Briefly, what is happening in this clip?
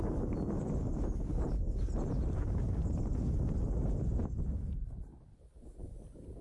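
Wind buffeting the camera microphone.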